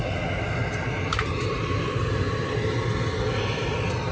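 A steady low rumble of background noise, with a brief clatter of a couple of sharp clicks about one and a half seconds in as a printed circuit board panel is handled on a metal workbench.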